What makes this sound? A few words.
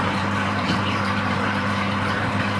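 kitten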